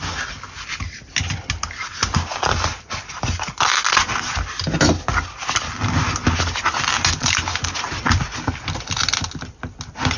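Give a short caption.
Hands working a Filofax apart: the metal ring mechanism clinking and knocking while the fabric lining is pulled and peeled from its boards. The result is irregular sharp clicks and scrapes with rustling between them.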